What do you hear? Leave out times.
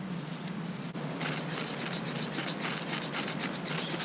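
Dry grass tinder crackling and scratching as it is worked by hand to start a fire.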